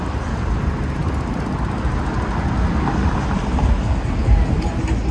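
City street ambience: a steady wash of passing road traffic with a low rumble.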